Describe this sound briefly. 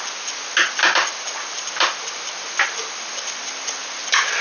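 A man gulping down beer from a glass, his swallows heard as faint, irregularly spaced clicks.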